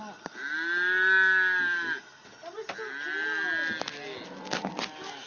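A cow mooing: one long, loud moo that rises and falls in pitch about half a second in, then a fainter second moo a little later. A few short sharp knocks come through as well.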